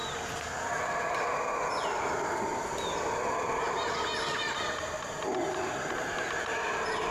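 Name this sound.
howler monkey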